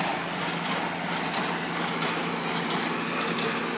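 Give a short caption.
Ford 8210 tractor's six-cylinder diesel engine running steadily under load as it pulls a small square baler, getting steadily louder as it comes closer.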